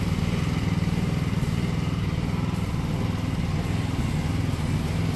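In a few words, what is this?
excavator engine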